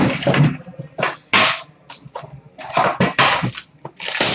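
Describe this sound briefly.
Irregular sharp clacks, rustles and crinkles as an Upper Deck The Cup metal tin is opened: the lid is lifted off and set down on a glass counter, and the sealed card pack inside is handled and its wrapper crinkled.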